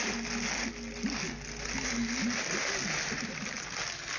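A person's voice humming one long held note that then wavers up and down for about a second before trailing off. Light crinkling of inflated plastic air-cushion packaging sits underneath.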